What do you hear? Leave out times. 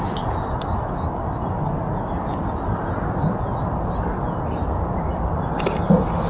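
Outdoor ambience of a steady low rumble with small birds chirping on and off.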